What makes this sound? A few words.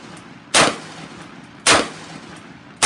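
rifle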